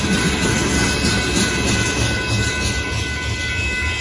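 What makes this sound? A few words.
freight train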